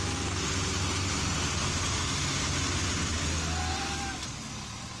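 Belarus 510 tractors' diesel engines running hard under a heavy tow load, a steady low engine drone that drops in level about four seconds in.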